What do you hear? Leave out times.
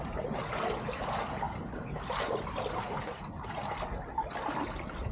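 Shallow brook water trickling and splashing close to the microphone.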